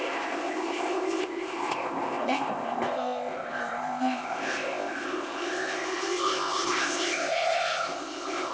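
Racing sports prototype's engine pulling hard uphill, revs climbing steadily then dropping sharply at two upshifts, about one and a half seconds in and about six and a half seconds in, with a sharp crack just under two and a half seconds in.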